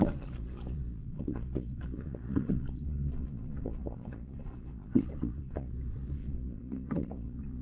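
Water washing against a fishing kayak's hull, with scattered small clicks and knocks from the rod and reel being handled, under a faint steady hum.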